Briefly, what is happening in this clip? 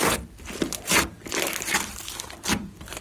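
Hands kneading, pressing and stretching a glossy slime mixed with clay and dotted with small foam beads, giving runs of sticky clicking and crackling.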